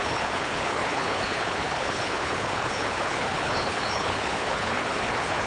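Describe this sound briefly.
Steady outdoor woodland ambience, an even rustling hiss.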